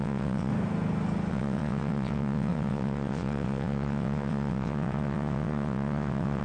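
A steady low hum and rumble that does not change, with a few faint ticks.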